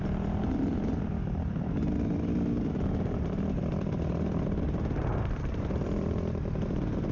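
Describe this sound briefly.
Dirt bike engine running at riding speed, its pitch rising and falling with the throttle, under heavy wind rumble on the microphone.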